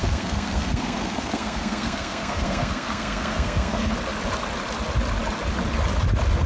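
Shallow mountain creek rushing and gurgling over rocks in a steady wash of water noise, with low rumbling on the microphone that grows stronger near the end.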